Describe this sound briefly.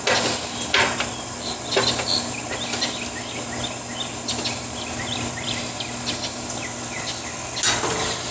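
A few sharp metallic clicks and taps as a nut driver works the screw of an air-conditioner capacitor's metal holder strap.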